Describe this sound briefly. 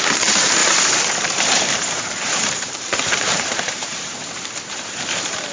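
Dry fan-palm fronds rustling and scraping as they are dragged through dry leaf litter, mixed with footsteps crunching on the dead leaves.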